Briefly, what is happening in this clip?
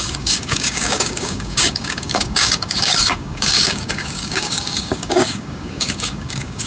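Scissors snipping through folded card.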